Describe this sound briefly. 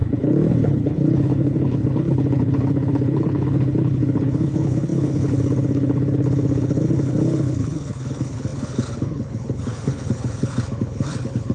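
Small-displacement drag-racing motorcycle engine running loud and steady at a fast idle, with short throttle blips.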